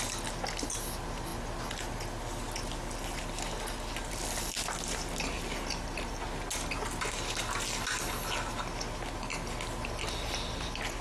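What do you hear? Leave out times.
Close-up chewing and biting of lettuce-wrapped pork, with scattered small clicks of chopsticks and plastic takeout containers, over a steady low hum.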